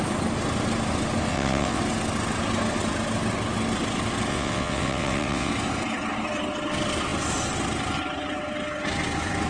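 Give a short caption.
A KAI CC206 diesel-electric locomotive's engine running steadily as it passes, with train wheels rolling over the track.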